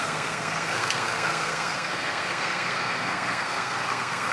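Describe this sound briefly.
An old converted school bus, restarted after stalling, runs its engine and pulls away over a gravel dirt road.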